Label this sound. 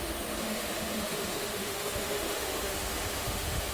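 garden hose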